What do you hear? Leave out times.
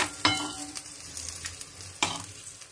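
Egg curry gravy being tipped and scraped out of a bowl into a takeaway container, with wet scraping and irregular knocks of dish against dish.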